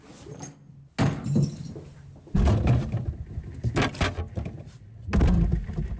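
Refrigerator being opened and rummaged: glass bottles and jars clink and rattle against the shelves as a bottle is lifted out. The noise comes in about five separate bursts, with heavier knocks about two and a half and five and a half seconds in.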